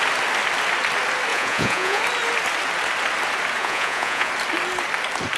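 Large audience applauding, the applause fading away near the end.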